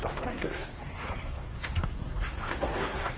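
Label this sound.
water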